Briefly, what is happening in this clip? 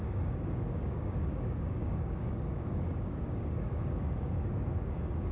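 Steady, even drone of an Airbus A320's jet engines and rushing airflow heard inside the passenger cabin in flight, deep and heavy with a faint steady hum over it.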